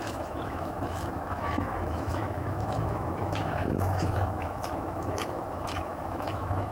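Close eating sounds of rice with mocha chingri eaten by hand: fingers mixing the soft food on the plate, a mouthful taken about three and a half seconds in, and chewing with many small wet clicks. A low steady hum runs underneath.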